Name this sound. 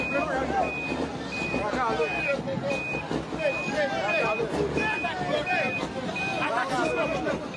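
reversing alarm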